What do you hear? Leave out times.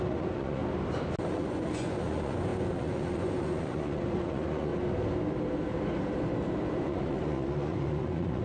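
Tosa Kuroshio Railway diesel railcar running, heard from inside the cabin: a steady rumble of engine and wheels on the rails.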